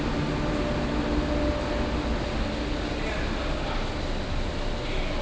永安漁港, Xinwu Dist. - restaurant and market
walking in the Sightseeing restaurant market, Is preparing for business